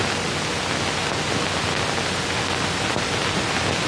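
Steady hiss from an old optical film soundtrack, with a few faint clicks; the sharpest click comes about three seconds in.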